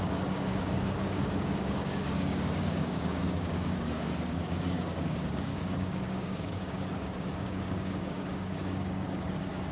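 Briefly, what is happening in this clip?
Kubota rice combine harvester's diesel engine running steadily as it cuts lodged rice in soft, boggy ground, a continuous low drone with a mechanical rattle over it.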